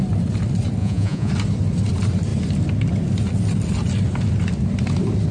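A spoon stirring a pot of simmering duck curry: scattered faint clicks and scrapes over a steady low rumble.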